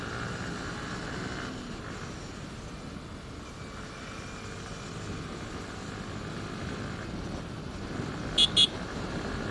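Yamaha R15 V3's single-cylinder engine running steadily under way, with steady road and wind rush on the rider's microphone. Two quick high-pitched toots near the end.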